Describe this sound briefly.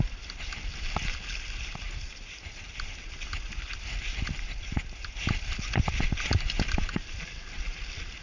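Mountain bike riding down a dirt forest trail: tyres rolling over the ground with frequent sharp knocks and rattles as the bike hits bumps.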